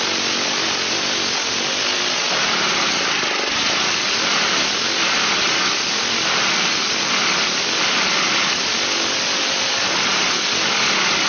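Small single-cylinder vertical-shaft lawnmower engine, turned on its side to run as a horizontal-shaft engine, running loud and steady just after starting on its first test run.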